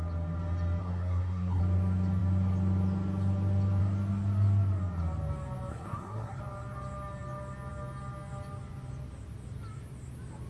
Tanah Rata, Pahang, Malaysia - drone log 21/02/2013 b
Tanah Rata Gardens, afternoon ambience with muezzin
(zoom h2, build in mic)